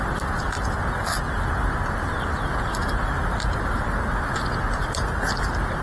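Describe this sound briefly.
Steady, low outdoor background noise with a few faint scattered clicks; no motor or propeller sound.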